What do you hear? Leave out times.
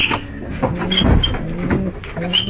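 Domestic pigeons cooing over and over, in short low coos. Several sharp knocks and clicks come in between.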